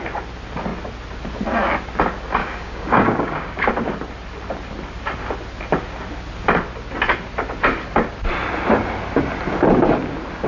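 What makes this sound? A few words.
handling noise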